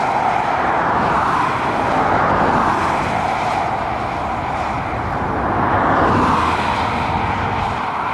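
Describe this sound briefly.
Highway traffic going by close at hand: a steady tyre and engine noise.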